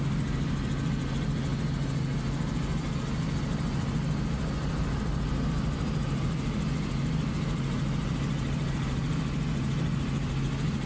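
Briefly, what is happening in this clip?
Helicopter engine and rotor drone heard inside the cabin in steady cruising flight: a loud, even, low hum that does not change.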